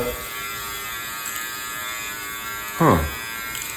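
Steady electric buzz of a small appliance motor, an even hum of many stacked tones. A short spoken "huh?" cuts in about three seconds in.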